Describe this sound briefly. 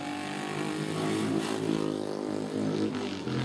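Classic racing motorcycles' engines running hard as the bikes pass along the road circuit, several at once.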